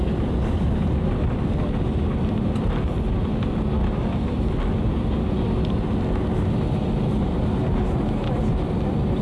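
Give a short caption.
Airbus A320 cabin noise heard by the wing during the landing on the runway: a loud, steady rumble of engines, airflow and wheels, with a few faint steady hums underneath.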